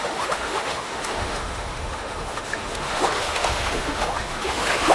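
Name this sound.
sea water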